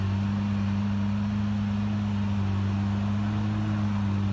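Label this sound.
car engine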